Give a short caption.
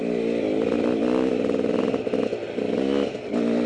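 Dirt bike engine working a rough trail, its revs rising and falling over and over.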